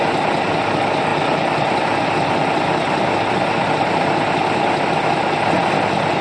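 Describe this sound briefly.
Heavy diesel truck engine idling steadily at close range.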